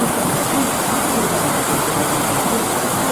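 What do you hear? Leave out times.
Steady background hiss with faint, indistinct voices of people talking at a distance.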